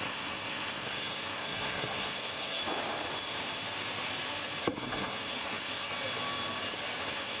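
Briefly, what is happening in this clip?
Four-head horizontal lath resaw machine running: a steady, loud rush of its motors and spinning saw heads with several constant whining tones.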